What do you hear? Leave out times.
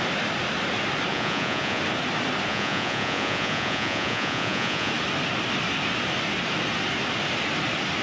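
Agnikul's electric motor-driven semi-cryogenic rocket engine firing on a test stand: a steady, even rushing roar that holds its level throughout.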